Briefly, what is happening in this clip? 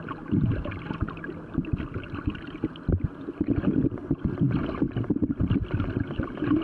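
Muffled underwater sloshing and rumble picked up by a submerged camera, broken by many irregular knocks and bumps.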